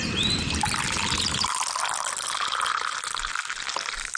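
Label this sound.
birds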